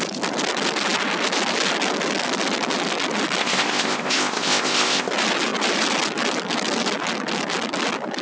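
Loud wind buffeting the microphone of a moving motorcycle, a steady rushing noise that gusts up and down throughout.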